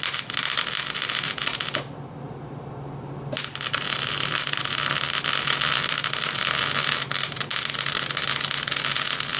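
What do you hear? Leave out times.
Arc welding on a trailer hitch.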